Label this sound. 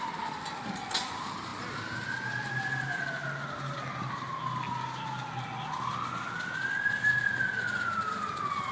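siren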